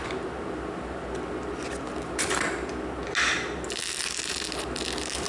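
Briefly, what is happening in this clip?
Slime being squeezed out of a plastic tub and kneaded by hand.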